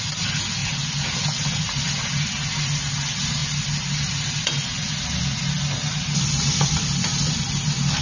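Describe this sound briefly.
Onions, garlic and ginger sizzling in hot oil in a nonstick wok, with a wooden spatula tapping and scraping the pan.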